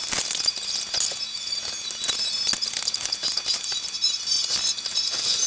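Room sound of people handling things at a table, fast-forwarded about twenty times: a busy jumble of quick clicks and high-pitched squeaky chirps.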